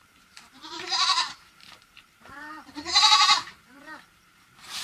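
Farm animal bleating: one call about a second in, a longer one around three seconds, and a short one just after.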